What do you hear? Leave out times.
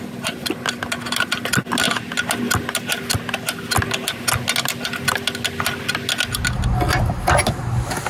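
A wrench clicking rapidly and irregularly as it works a nut on a brake master cylinder.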